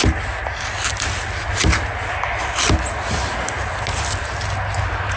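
Fiskars hatchet splitting small sticks of dry, seasoned wood into kindling: three sharp cracks of the wood in the first three seconds, with fainter ticks and clicks between and after.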